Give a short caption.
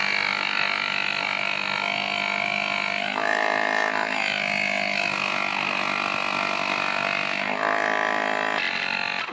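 Small battery-powered portable air compressor (tyre inflator) running: its electric motor and piston pump give a steady hum.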